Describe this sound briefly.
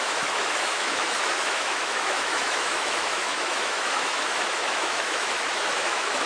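A small, rocky freestone stream running steadily over stones, an even rushing of water.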